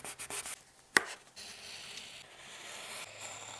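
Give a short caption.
Leatherworking hand tools scraping and rubbing along the edges of small leather pieces on a cutting mat, in scattered short strokes with a few sharp clicks.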